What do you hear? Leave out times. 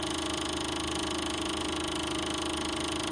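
Steady, unchanging mechanical hum and hiss with several constant tones and no separate events: the background noise of a silent Super 8 film transfer, with nothing tied to the picture.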